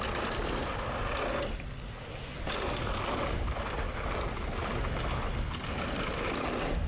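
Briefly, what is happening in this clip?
Mountain bike descending a rough downhill trail at speed: rushing wind on the microphone and tyres on dirt, with the bike rattling and knocking constantly over roots and bumps. The noise drops for a moment a few times.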